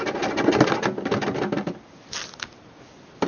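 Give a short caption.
Plastic blister packaging of trading-card booster packs crinkling and crackling as it is handled and pulled open.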